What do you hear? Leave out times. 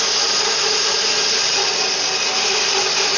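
Bandsaw resawing a thick block from a partly rotten log, the blade cutting steadily along the grain. The cutting sound breaks off briefly a few times.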